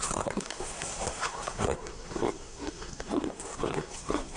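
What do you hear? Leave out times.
A person biting and chewing frozen ice blocks dusted with powdered sugar: a steady run of crisp crunches and chewing.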